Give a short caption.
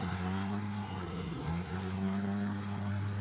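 Scania 124 truck's diesel engine running while driving, heard from inside the cab.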